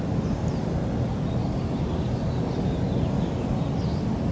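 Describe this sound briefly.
Outdoor background of a steady low rumble like distant traffic, with faint bird chirps.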